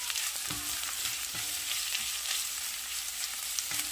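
Sliced onions and ginger sizzling steadily in hot oil in an enameled cast-iron pot, stirred with a silicone spatula that scrapes the pot every second or so.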